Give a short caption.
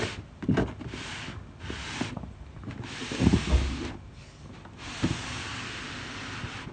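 Handling noise: a hand rubbing and rustling against the sneakers and phone in about five short stretches, with a few soft knocks.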